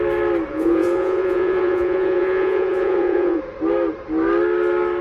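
700 Series Shinkansen horn sounding in repeated blasts: a short one, a long one of nearly three seconds, a brief one, then another long one. Each blast's pitch sags as it cuts off.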